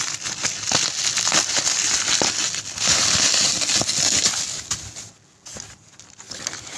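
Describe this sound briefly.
Cardboard packaging being handled and torn open, crinkling and rustling in spells broken by a few short pauses.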